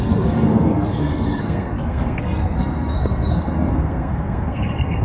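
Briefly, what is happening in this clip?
Small birds chirping and trilling over a steady outdoor hiss.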